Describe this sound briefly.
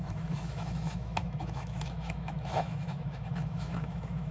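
Steel end-cutting pliers scraping and clicking against a metal rivet in a leather tab as it is pried loose: scattered faint scrapes and clicks over a steady low hum.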